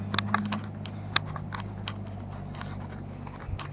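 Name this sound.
clicking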